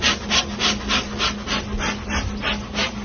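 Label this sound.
bee smoker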